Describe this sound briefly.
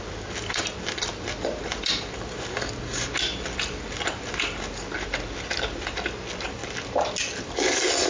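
Whole raw shrimp peeled by hand close to the microphone: many small crackles and snaps as the shell and legs are pulled and torn off.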